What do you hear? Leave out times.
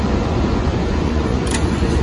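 Steady rushing noise like a ventilation fan or air-conditioning unit, with a faint steady whine and a few soft clicks.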